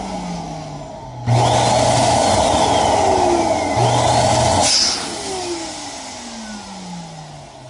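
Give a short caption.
Electric balloon pump inflating a plastic balloon basketball, run in short bursts.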